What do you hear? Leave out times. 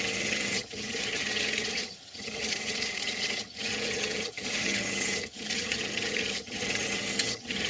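Small SVS twin oscillating cylinder model steam engine running on steam, a faint, fast mechanical chuffing and clatter.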